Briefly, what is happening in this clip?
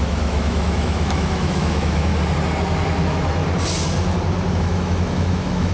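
VRE MP36PH-3C diesel locomotive's EMD 645 engine running under power as it pushes a push-pull commuter train of bilevel gallery cars away from the platform, a steady low engine drone over rail noise that grows slightly louder as the locomotive draws near.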